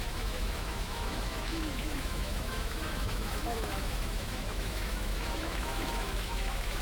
Paris, Marché Richard Lenoir, charity collector
Marché Richard Lenoir_Sunday market. Charity collector competing unsuccessfully for soundspace against market sound and fountain!